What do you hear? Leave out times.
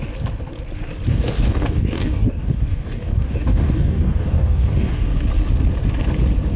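Mountain bike descending a dry dirt trail, its tyres rolling over dirt and the bike clattering with many short knocks over the bumps.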